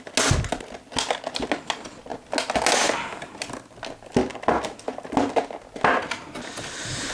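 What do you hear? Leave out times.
Stiff clear plastic blister packaging being pried and pulled apart by hand, crinkling and crackling with many sharp, irregular snaps.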